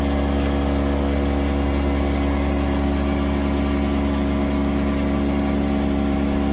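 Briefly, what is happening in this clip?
Steady machinery drone around a standing steam locomotive: a deep constant hum under several steady tones, unchanging throughout.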